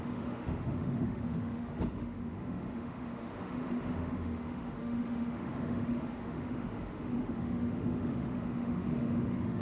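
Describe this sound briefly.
Car driving on a paved road, heard from inside the cabin: steady tyre and engine noise with a low hum.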